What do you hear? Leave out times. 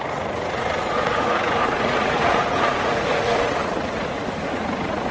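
Several military helicopters flying low overhead in formation.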